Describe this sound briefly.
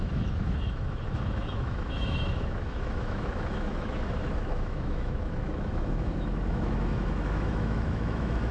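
Car driving at steady speed: continuous low engine and tyre rumble from the road.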